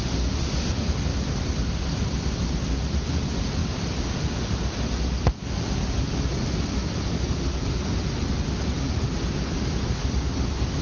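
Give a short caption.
Steady, loud rush of data-centre cooling: server fans and air handling running.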